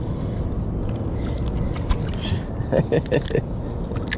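Steady low outdoor rumble, with a quick cluster of small splashes and knocks about three seconds in and a sharp click just after four seconds, as a small hooked sunfish is reeled to the surface and grabbed by hand.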